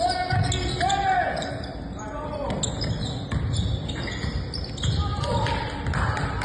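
A basketball bouncing on a hardwood gym floor as a player dribbles, with indistinct voices of players and onlookers calling out.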